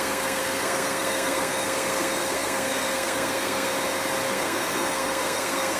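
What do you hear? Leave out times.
Electric air blower running at a steady speed: a steady whine over the rush of blown air.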